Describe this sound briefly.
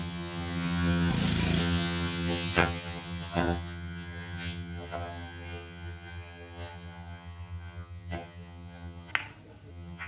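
Carom billiard balls clicking.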